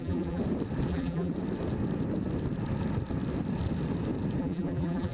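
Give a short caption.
Wind buffeting the microphone of a camera mounted on a road bicycle moving at speed: a steady, loud, low rumble.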